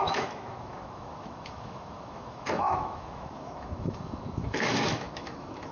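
Large wooden double gate being unlatched and swung open and shut: a sharp metal clack near the start, another about two and a half seconds in, and a longer rough scrape about four and a half seconds in as a gate leaf drags on the ground, the sign of a sagging gate.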